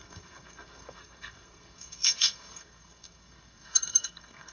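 Dog giving two short, sharp barks in quick succession about two seconds in, followed a couple of seconds later by a brief burst of light clicking.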